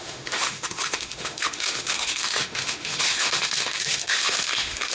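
Trading-card pack wrapper crinkling and being torn open, a dense run of irregular crackles that gets louder toward the end.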